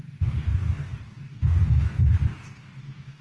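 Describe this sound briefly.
Low, muffled thuds and rumbling in three short clusters.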